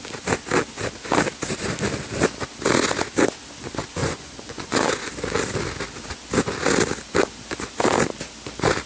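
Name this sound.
pen writing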